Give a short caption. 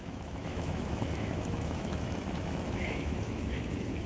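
Water spraying and pattering down steadily.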